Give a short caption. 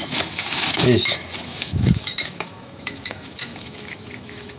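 Handling noise from gear-shift linkage parts: light metallic clinks and clicks.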